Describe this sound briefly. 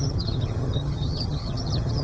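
Small birds chirping continuously over a steady low rumble: a utility-scale wind turbine heard from about 500 metres away on a calm day, its sound about as loud as the open-country background.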